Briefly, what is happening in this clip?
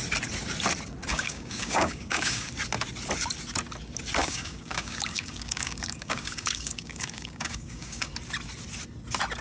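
Block of Sahara dry floral foam in soapy water, giving scattered small crackles and clicks.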